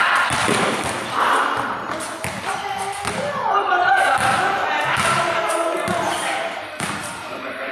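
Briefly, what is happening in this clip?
Basketball bouncing on a concrete court: irregular dribbles and thuds throughout.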